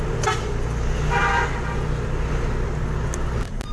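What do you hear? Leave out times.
Truck engine heard from inside the cab, running steadily under way.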